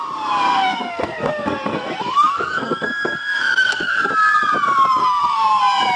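Police car siren on wail, sliding slowly down in pitch, sweeping sharply back up a little over one and a half seconds in, then falling again, over the cruiser's road noise. There is a short sharp knock just after the upsweep. The sound cuts off suddenly near the end.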